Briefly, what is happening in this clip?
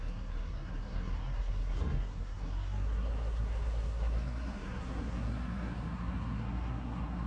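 Diesel engine of a JLG G10-55A telescopic loader running under load, its speed rising and falling as the machine drives and works its boom with a load of logs.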